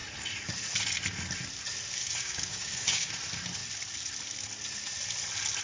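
Hot water running hard from a faucet into a plastic utility sink, spattering irregularly as trapped air is bled out of the hot water line after the water heater refill.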